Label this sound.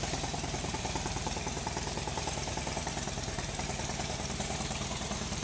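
motorcycle engine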